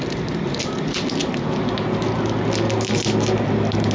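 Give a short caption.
Foil lollipop wrapper crinkling and crackling as it is handled and cut with small scissors.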